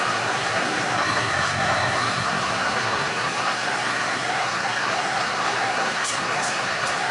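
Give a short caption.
1947 J-head Bridgeport milling machine running.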